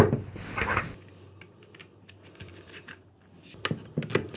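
Handling noise from a Vixen air rifle with its magazine holder fitted: a sharp knock and a short scrape in the first second, faint ticks, then a quick cluster of clicks near the end.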